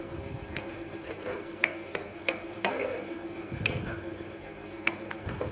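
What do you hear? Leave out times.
A metal spoon scraping and knocking against a steel karahi as a thick, bubbling tomato masala is stirred and mashed, giving irregular sharp clicks and a few soft thuds.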